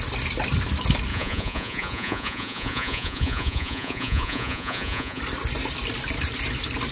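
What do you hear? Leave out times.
Water running and trickling in a homemade polypropylene sieve filter box as it fills to the top of its internal dam wall and begins to flow over it.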